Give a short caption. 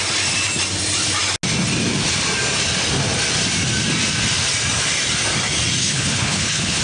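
Freight train wagons rolling past close by: a steady rumble of wheels on rail with uneven low clattering thumps and short, high wheel squeals.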